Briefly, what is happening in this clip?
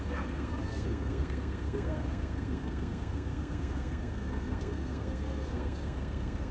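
Safari game-drive vehicle's engine running with a steady low rumble.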